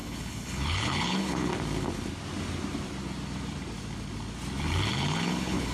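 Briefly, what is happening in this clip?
1999 Chevrolet Silverado's 5.3L LM7 V8 through straight exhaust tubing in place of the muffler, revved in about nine quick throttle blips over a rumbling idle, each rising and falling in pitch.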